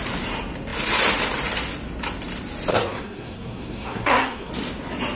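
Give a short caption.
Clear plastic packing film rustling and crinkling as it is pulled off an office chair's seat cushion, in several short bursts.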